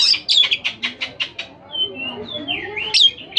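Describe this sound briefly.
Oriental magpie-robin singing: a loud, rapid series of sharp whistled notes.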